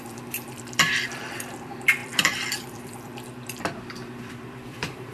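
Metal fork and chopsticks clinking and scraping against a ceramic bowl of noodles, a handful of short separate clicks over a steady low hum.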